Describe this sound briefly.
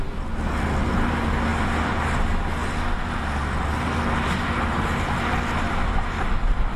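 Heavy diesel earthmoving machinery running.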